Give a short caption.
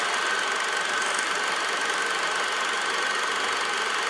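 8mm film projector running: a steady mechanical whir and clatter with a steady high whine through it.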